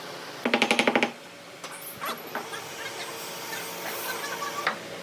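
A handheld power tool hammering in a short, rapid burst about half a second in, followed by a few light knocks of wood on wood.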